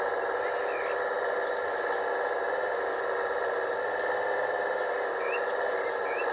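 Steady whine of a radio-controlled scale rail excavator's electric hydraulic pump running while its arm and attachment work, holding one even pitch throughout. A few faint short high chirps sound over it.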